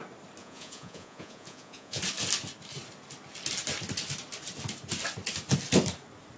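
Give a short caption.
Shih Tzu at play with a plush toy on a wooden floor: irregular bursts of scuffling and scrabbling with the dog's own small vocal noises mixed in.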